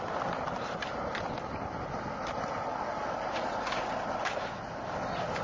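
Skateboard wheels rolling steadily over concrete, with a few sharp clicks scattered through the roll. The rolling cuts off suddenly just before the end.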